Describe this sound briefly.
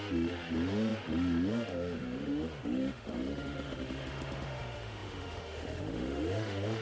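Single-cylinder two-stroke engine of a 2023 KTM 300 XC-W dirt bike revving hard in repeated bursts, its pitch rising and dropping again and again as it is worked under load up a steep hill climb.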